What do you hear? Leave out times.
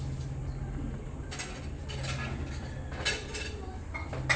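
Stew simmering in a pan covered by a glass lid on a gas stove.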